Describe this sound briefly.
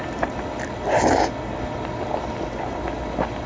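Spicy carbonara instant noodles being slurped off chopsticks: three short slurps.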